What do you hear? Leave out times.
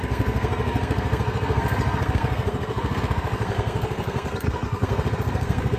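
Motorcycle engine running under way, a fast steady beat of exhaust pulses.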